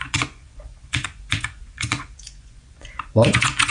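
Computer keyboard keystrokes: about a dozen separate key clicks, irregularly spaced, as a terminal command is typed and entered.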